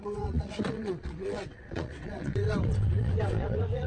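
Voices talk in the background with a couple of sharp knocks, and then, about two-thirds of the way in, a boat engine's steady low hum comes in and keeps running.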